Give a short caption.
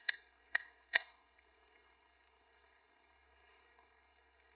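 Aluminium beer can opened by its ring-pull.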